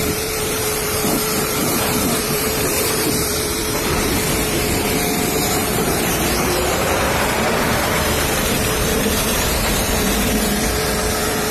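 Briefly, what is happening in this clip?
High-pressure washer running: its pump motor hums at one steady pitch while the water jet hisses against the car's wheels and bodywork.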